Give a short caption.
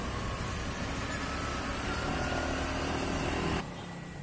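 Outdoor road ambience with a motor vehicle engine running.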